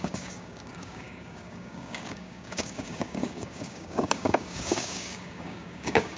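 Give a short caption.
Cardboard shipping cases and the packaged model kits inside being handled and rummaged through in a wire shopping cart: irregular rustles, scrapes, knocks and clicks, a few of them sharper and louder, over a steady low hum.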